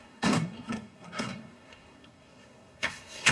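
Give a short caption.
Clicks and knocks from the door of a Mobile Dryer RG-202 phone-repair heating cabinet being handled as a phone is put inside.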